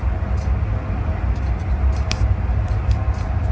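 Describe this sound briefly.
Steady low rumble of a hovering search-and-rescue helicopter mixed with wind buffeting, under a faint steady hum, with a few faint scattered clicks.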